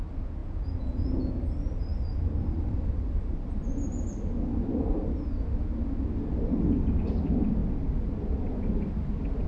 Toll House, High St, Whitchurch-on-Thames, Reading, UK - St Marys Churchyard, Whitchurch-on-Thames
Birdsong, wind in the surrounding trees, the rumble of traffic crossing the nearby toll bridge, trains passing along the mainline to London, aircraft and a group of ramblers (Spaced pair of Sennheiser 8020s on a SD MixPre6).